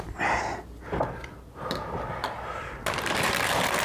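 Soft rustling and handling noises, then, about three seconds in, a crinkly plastic snack bag being rummaged through by hand, the loudest sound.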